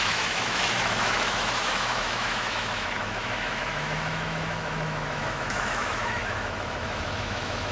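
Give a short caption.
Orion VII city bus stuck on a snowy hill with its drive wheels spinning: a steady engine drone under a hiss of tyres churning snow and slush.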